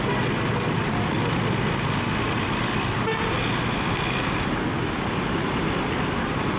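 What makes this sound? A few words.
bus horn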